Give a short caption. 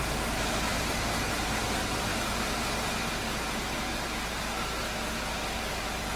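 A motor vehicle running steadily.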